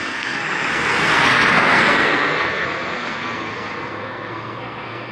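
A vehicle passing by on the road, its noise swelling to a peak about one and a half seconds in and then fading away. A single short sharp crack right at the start.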